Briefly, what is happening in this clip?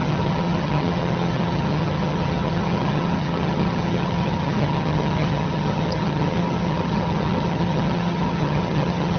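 Steady machine hum with a constant tone.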